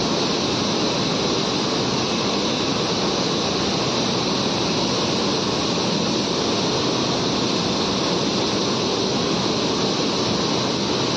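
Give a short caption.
Steady, loud noise of flour-mill machinery running, with no breaks or changes.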